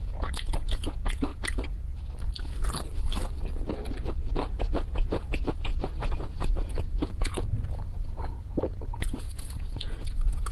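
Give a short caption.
Close-miked crunching and chewing of crispy battered fried food: many sharp crackling bites through the crunchy coating, with chewing in between.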